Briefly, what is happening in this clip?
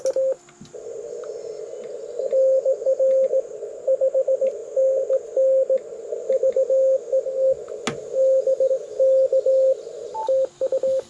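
Morse code (CW) from a ham radio transceiver on the 40 m band: a single mid-pitched tone keyed on and off in dots and dashes over receiver hiss.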